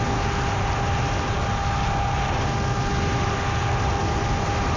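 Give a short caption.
Radio-controlled model airplane's motor and propeller heard from on board in flight: a steady drone that holds nearly one pitch, with wind rushing over the airframe-mounted microphone.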